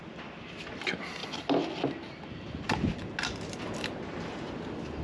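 Plastic clicks and knocks from a funnel being set into an engine's oil fill neck and a plastic jug of engine oil being handled and opened, with several sharp knocks, the loudest about one and a half seconds in. A low steady hum comes in near the end.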